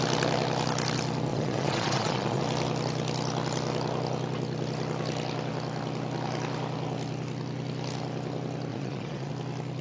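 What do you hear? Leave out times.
Supermarine Spitfire Mk IX's Rolls-Royce Merlin V12 engine running at low taxiing power, a steady drone with propeller rush, growing gradually fainter as the aircraft taxis away.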